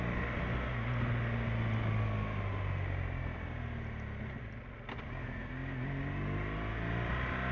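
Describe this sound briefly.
Motorcycle engine as heard by its rider, the revs rising and falling again and again as it is ridden through the bends.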